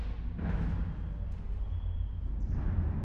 walk in the yard of Aix-en-Provence artschool, following a bird with no success
(PCM D50, PrimoEM172)